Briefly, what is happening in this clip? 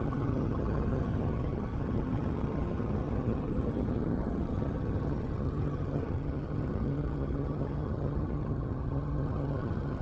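Suzuki V-Strom 250 motorcycle riding at road speed: steady wind rush buffeting the camera microphone, with the engine's hum underneath, its pitch rising and falling gently.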